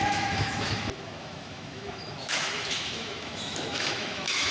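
Ball hockey play in a hall. A voice calls out over low thumps in the first second, and then sticks and the hard plastic ball give two sharp clacks, about two and a half and four and a half seconds in.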